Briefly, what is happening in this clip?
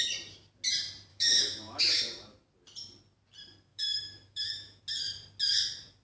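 Peach-faced lovebird singing.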